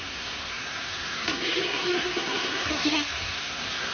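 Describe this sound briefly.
Steady outdoor background hiss.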